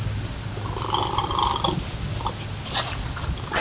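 Young raccoons foraging in grass: a short pitched call about a second in, then a few rustles and clicks near the end, over the trail camera's steady low hum.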